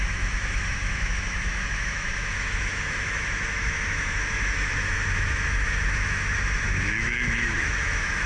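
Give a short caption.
A motorboat's engine running steadily underway, with the wash of the wake.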